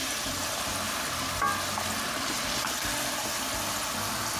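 Corn tortillas deep-frying in oil in a cast-iron skillet: a steady sizzle. A few light clicks of a spatula against the pan come about one and a half to three seconds in.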